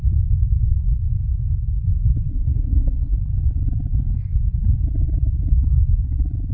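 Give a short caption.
Designed soundscape.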